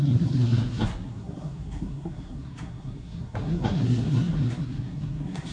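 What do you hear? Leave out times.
Train running along the track, heard from on board.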